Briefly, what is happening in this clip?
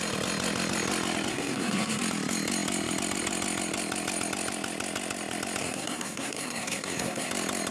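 Vintage Husqvarna 298XP two-stroke chainsaw idling steadily, set down with no hand on the throttle.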